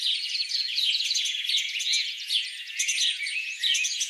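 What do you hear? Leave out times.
Dense chorus of many small songbirds chirping and twittering over one another without pause. The sound is thin and high, with nothing in the low range.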